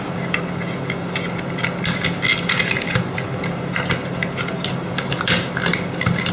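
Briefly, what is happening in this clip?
Small scattered clicks and taps of the Olympus C-350 camera's plastic and metal parts being handled and pressed into place during reassembly.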